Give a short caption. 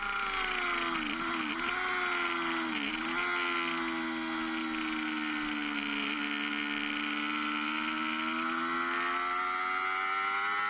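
2005 Yamaha R6's inline-four engine at high revs under hard acceleration, over wind rush.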